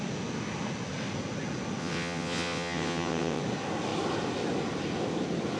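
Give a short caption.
Boeing 737-300 jet engines on a landing rollout.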